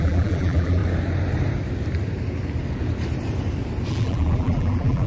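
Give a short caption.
Steady low rumble of wind on the phone microphone mixed with road traffic noise.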